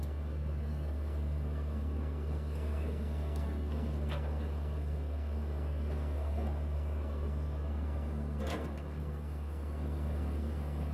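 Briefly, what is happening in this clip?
Hitachi 110 hydraulic excavator's diesel engine running steadily under load while it digs and swings.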